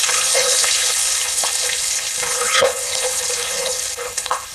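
Whole spices and coconut pieces sizzling in hot oil in a steel pot as a tempering is fried. The sizzle slowly fades, and a spatula stirring scrapes and knocks against the pot, loudest about three seconds in and again near the end.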